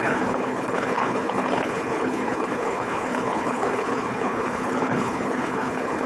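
Steady hiss and low hum of a home camcorder's recording noise, with a few faint knocks and clicks about a second in, near two seconds and just after five seconds.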